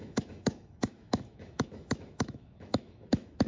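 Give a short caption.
Rubber mallet tapping a paving tile down into its sand bed to seat it level.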